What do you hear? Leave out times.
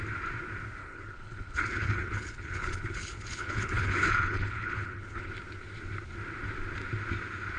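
Skis sliding and scraping over packed snow, with a steady wind rumble on the camera's microphone and a few short clicks.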